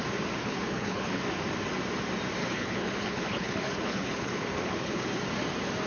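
A steady mechanical drone with a low hum that holds level throughout, with faint voices in the background.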